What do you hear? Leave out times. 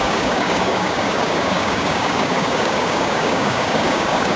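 Shallow river running over rocks and gravel, a steady rushing and babbling of water through a small riffle. A few brief low bumps cut in.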